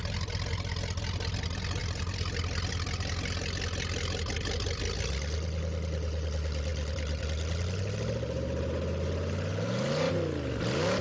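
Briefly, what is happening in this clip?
Fuel-injected 5.7-litre Vortec V8 marine engine running on a test stand: it idles.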